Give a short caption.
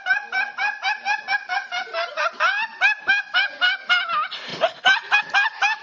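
A teenage boy laughing hard and uncontrollably.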